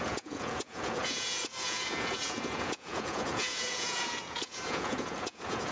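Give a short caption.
Belt-driven antique circular saw ripping slabs of wood.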